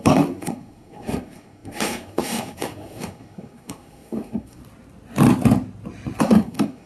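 Scissors cutting plastic packing straps and scraping at a cardboard box's taped seam: irregular snips, scratches and knocks on the cardboard, the loudest cluster about two-thirds of the way through.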